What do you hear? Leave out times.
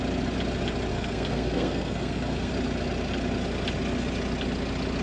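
1942 Ford GPW Jeep's four-cylinder flathead engine idling steadily.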